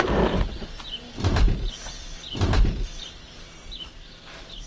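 Three dull thumps with rustling, about a second and a half apart, as sofa cushions and pillows are moved and a person sits down on a padded sofa. A small bird chirps repeatedly in the background.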